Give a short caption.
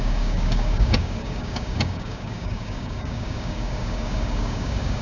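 2005 Dodge Grand Caravan's V6 idling, heard from inside the cabin as a steady low hum.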